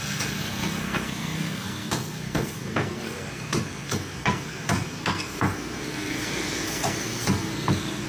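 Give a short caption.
Meat cleaver chopping chicken on a wooden tree-stump block.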